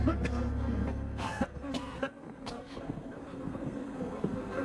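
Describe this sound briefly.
A swarm of flies buzzing over rotting corpses, the buzz wavering up and down as they fly about.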